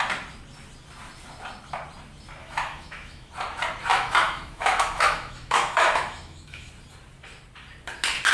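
Plastic vacuum-cleaner wand and ribbed hose knocking and scraping as they are handled and fitted together: a string of short rattles, busiest in the middle and again near the end. The machine is not running.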